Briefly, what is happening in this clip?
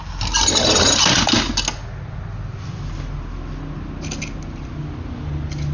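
Toy car packaging being handled and opened.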